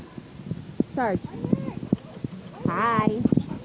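Dog panting close to the microphone, short rough breaths in between a woman's high-pitched greetings.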